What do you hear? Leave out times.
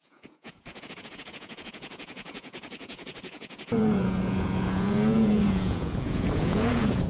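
Snowmobile engine pulling through deep powder.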